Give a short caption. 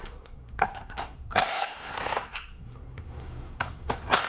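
A 12 mm socket wrench working engine bolts loose.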